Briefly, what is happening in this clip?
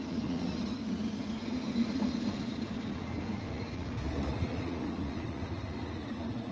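HO scale model train running on the layout: a steady hum from the locomotive's motor and its wheels rolling on the track.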